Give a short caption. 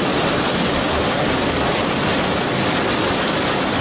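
Thunderstorm: steady rain hissing, with a few low rolls of thunder that swell and fade.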